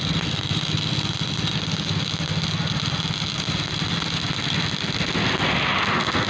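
Stick (shielded metal arc) welding on steel angle iron: the arc crackles and sizzles continuously, with frequent sharp spatter pops. A steady low hum runs beneath it, and the crackle swells a little about six seconds in.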